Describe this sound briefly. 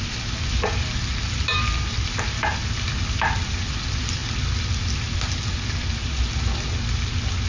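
Chopped red onion, ginger and garlic sizzling steadily in hot oil in a stainless steel pan, over a steady low hum.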